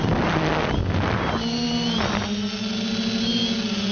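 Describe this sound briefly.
FPV drone's electric motors and propellers whining steadily in flight.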